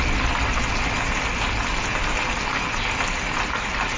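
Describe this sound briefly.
Wire whisk stirring thick milk pudding in a metal pot, making light, irregular ticks as the wires tap and scrape the pot, over faint bubbling as the pudding starts to bubble.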